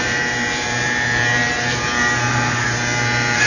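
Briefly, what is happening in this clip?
Corded electric hair clippers buzzing steadily as they shave hair from a head, the buzz growing louder and softer in stretches as they work through the hair. A few brief knocks come through.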